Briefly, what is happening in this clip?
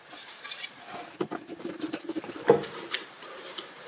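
A few scattered clicks and knocks.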